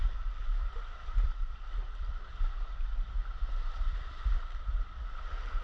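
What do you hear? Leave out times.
Water rushing along a water slide with a low rumble, as a rider slides down, with scattered knocks.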